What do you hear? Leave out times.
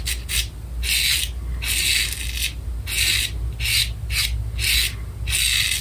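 Ever Ready 1914 single-edge safety razor scraping through lathered stubble in short, repeated strokes, each a quiet crisp scratch.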